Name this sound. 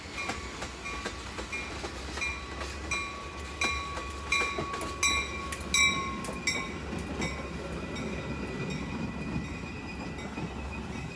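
train horn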